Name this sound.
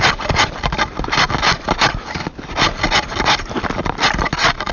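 ice chisel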